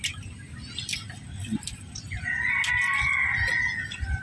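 A rooster crowing: one long crow starting a little over two seconds in and lasting about two seconds. A few sharp clicks come before it.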